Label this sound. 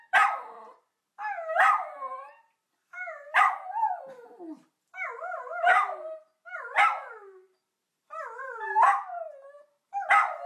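dog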